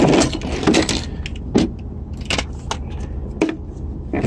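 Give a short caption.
Hard plastic soldering-gun case being handled and opened: a string of sharp clicks and knocks.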